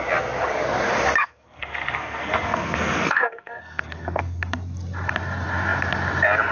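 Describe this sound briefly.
Roadside traffic heard through a police body camera: a steady engine hum.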